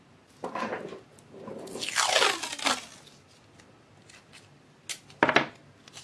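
Close handling noises: a short rustle about half a second in, then a louder rustling scrape lasting about a second and a half, and two sharp clicks near the end.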